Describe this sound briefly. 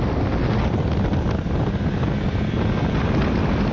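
Snowmobile engine running while riding.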